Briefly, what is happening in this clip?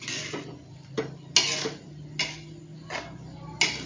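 A spatula stirring a soupy vegetable dish in a wok.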